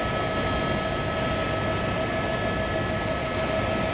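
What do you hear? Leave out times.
Helicopter engine and rotor noise heard from inside the cabin in cruise flight: a loud, steady rumble with a steady high whine over it.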